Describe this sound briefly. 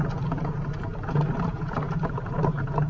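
Hands squeezing and kneading a balloon packed with thousands of water beads (orbeez), the wet beads squishing and clicking against one another and the rubber.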